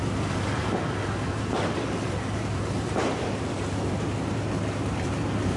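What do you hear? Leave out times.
Tugboat diesel engines running with a steady low hum under a rumbling wash of outdoor noise.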